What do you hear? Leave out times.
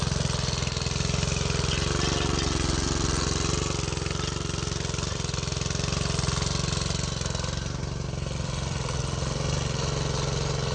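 Small engine of a walk-behind rotary tiller running steadily as it churns through soil.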